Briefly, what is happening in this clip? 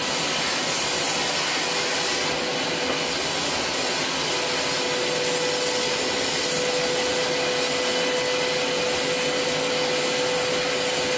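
Evolution 400 W power file (narrow-belt file sander) running with a steady whine.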